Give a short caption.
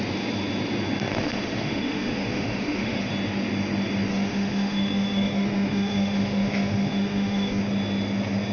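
Freezer compressor running with a steady electric hum, with a couple of faint clicks.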